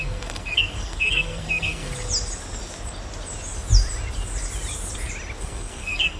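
Small birds chirping in the scrub, many short falling chirps repeated throughout, with a faint low hum twice early on and a single low thump about three and a half seconds in.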